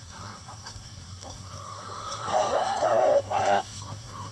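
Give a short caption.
Backyard chickens clucking.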